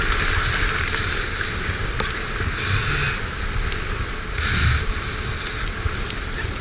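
Rushing whitewater of a river rapid around a kayak, with a couple of brief splashing surges about two and a half and four and a half seconds in.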